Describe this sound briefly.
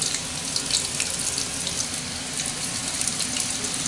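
Sweet potato strips dropped into hot oil in a stainless steel pan.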